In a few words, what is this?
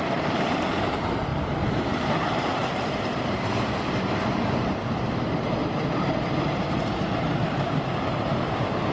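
roller coaster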